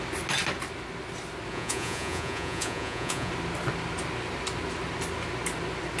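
Stainless metal chopsticks clicking against a bowl and glass food container: one sharp clack about half a second in, then light scattered ticks.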